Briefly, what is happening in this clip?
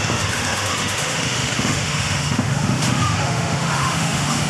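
Motor vehicle engines running at close range, a truck and motorcycles passing slowly, with people's voices around.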